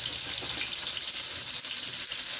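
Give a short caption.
Sliced onions frying in hot oil in a pot: a steady sizzling hiss with scattered small crackles.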